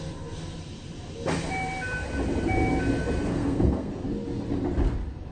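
Passenger doors of a Toei 5300-series train closing at a station platform. A two-tone door chime sounds twice while the doors slide shut with a hiss, and they meet with a thud about five seconds in.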